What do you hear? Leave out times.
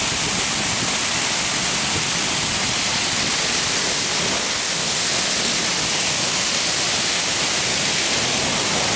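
Waterfall pouring into its rocky plunge pool, heard close to the base: a loud, steady rush of falling water, bright and hissy, with no breaks.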